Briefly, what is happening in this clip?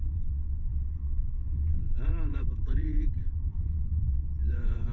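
Steady low rumble of a car's engine and tyres heard from inside the cabin while driving on a rough road.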